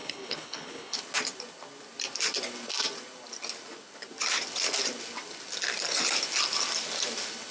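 Clear heat-shrink plastic wrap being torn and peeled off a cardboard box: irregular crinkling and crackling, with one sharper snap about three seconds in.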